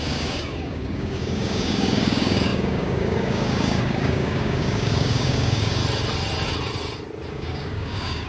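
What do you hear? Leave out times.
Small single-cylinder step-through motorcycle engine, converted to run on LPG, running steadily.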